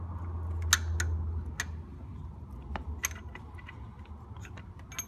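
Scattered light metallic clicks and clinks as a BMW S54 engine's intake cam sprocket and timing chain are worked by hand, over a low steady hum.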